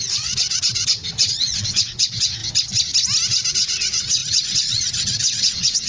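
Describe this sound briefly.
Dense bird-lure recording of many birds calling at once: the noisy chattering of a sooty-headed bulbul flock layered with sunbird and prinia calls. Rapid, high chirps and squawks follow one another with no pause.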